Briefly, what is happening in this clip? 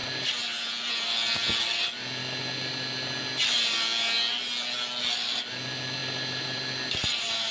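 Homemade electric wood-turning machine running with a steady hum.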